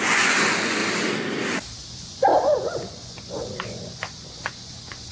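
A dog barks, a short sharp bark with a yelp after it. Before it there is an even rustling noise that cuts off suddenly, and after it come several sharp clicks.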